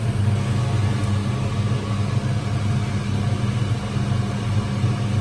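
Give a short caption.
Steady low machine hum, unchanging throughout.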